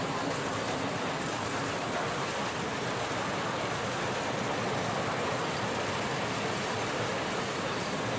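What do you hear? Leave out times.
Newag Dragon 2 electric locomotive (ET26) hauling a long freight train of open coal wagons past at close range.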